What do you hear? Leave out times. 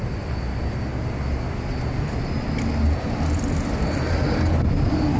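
Road traffic on a city street.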